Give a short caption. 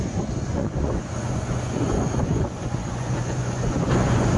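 Tow boat's engine running steadily at speed under a rush of wind and water.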